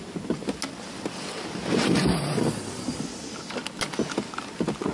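Spinning rod and reel being handled aboard an inflatable boat: scattered sharp clicks and a short louder rustling burst about two seconds in.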